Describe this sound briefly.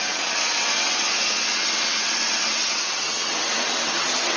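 Table saw fitted with an abrasive metal-cutting disc, grinding steadily through metal stock.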